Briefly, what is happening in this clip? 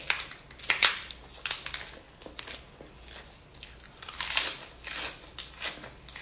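Close-miked chewing of spicy duck and rice eaten by hand: soft, wet mouth sounds.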